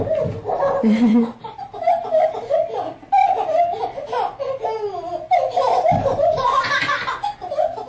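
A baby laughing over and over in short bursts of giggles.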